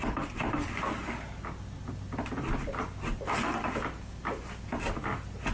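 Knife cutting down into a cheesecake in a foil pie tin: scattered small clicks and short scrapes as the blade goes through the cake and touches the tin.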